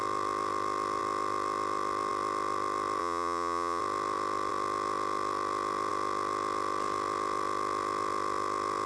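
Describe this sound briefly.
Husky portable tire inflator's compressor running steadily, pumping up an underinflated tire. A loud, even, unchanging buzzing drone.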